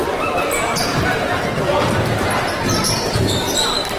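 Basketball game sounds in a gymnasium: the ball bouncing on the hardwood court with faint crowd chatter in the hall.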